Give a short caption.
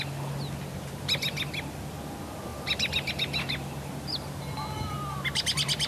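Sparrows chirping.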